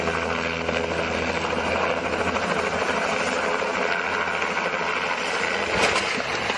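Helicopter engine and rotor running steadily at close range. About five and a half seconds in there is one sharp crash as the helicopter rolls over and its main rotor strikes the ground.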